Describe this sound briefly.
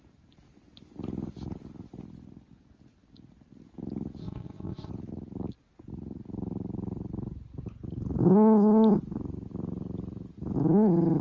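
Tabby cat purring steadily, with five short meows that each rise and fall in pitch.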